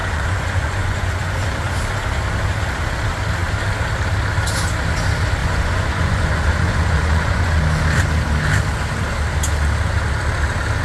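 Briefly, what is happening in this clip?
Diesel engines of vintage trucks running at low speed as they roll in, a steady low rumble, with a brief horn toot.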